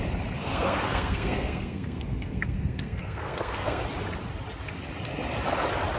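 Small waves lapping and washing up over a sandy shore, each wash swelling and fading every two or three seconds, with some wind buffeting the microphone.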